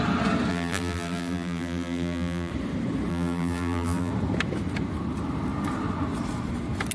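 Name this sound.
screwdriver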